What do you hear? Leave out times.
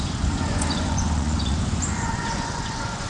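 Low wind rumble on the microphone in an open field, with a few faint, brief distant animal calls.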